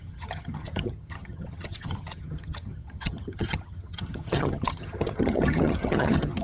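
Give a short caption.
Water slapping and sloshing against the hull of a small drifting boat, with scattered sharp knocks and clicks.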